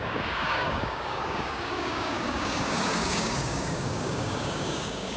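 Jet engines of a twin-engine American Airlines Boeing 777 on final approach, passing low overhead: a loud, steady rush of engine noise that peaks about three seconds in and begins to fade near the end, with a whine that falls in pitch as the aircraft goes by.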